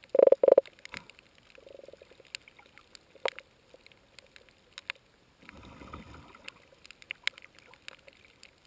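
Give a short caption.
Underwater sound heard through a GoPro's waterproof housing.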